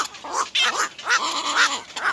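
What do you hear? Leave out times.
Birds calling: a steady run of rapid clicking and chattering.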